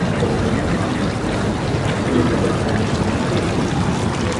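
Steady outdoor street ambience: an even rushing noise with no distinct events.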